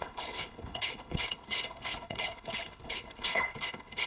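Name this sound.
ratchet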